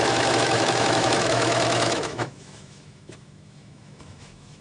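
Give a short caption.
Electric domestic sewing machine stitching a binding strip onto a quilt edge with a rapid, even needle rhythm.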